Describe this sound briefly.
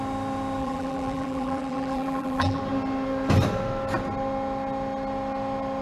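Hydraulic power unit of a CNC tube bender running with a steady hum and whine while the machine moves its bend arm.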